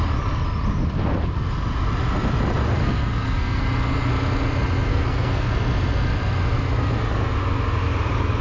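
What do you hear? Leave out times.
Honda CB 250F Twister's single-cylinder engine running steadily while riding, its pitch shifting a little with the throttle, over a constant rush of noise.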